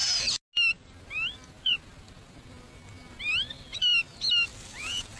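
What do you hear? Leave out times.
Nestling songbirds calling to beg, a dense chorus of high-pitched chirps that slide rapidly up and down.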